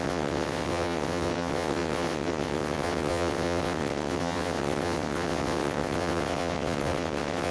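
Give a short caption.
Muddy floodwater of a swollen river rushing past, a steady, even noise that does not let up.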